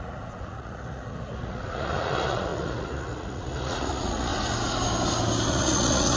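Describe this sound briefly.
Bombardier Dash 8-400 turboprop airliner flying low overhead on landing approach.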